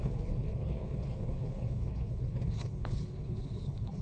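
Steady road and engine rumble heard inside a moving car's cabin, with a single click about three seconds in.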